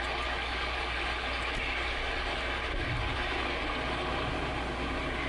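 Steady background noise: an even hiss with a constant low hum, and a brief faint low sound about two and a half seconds in.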